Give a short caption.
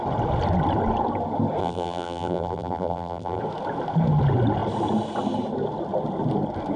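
Scuba diver breathing through a regulator underwater, heard over a dense, muffled rumble of water.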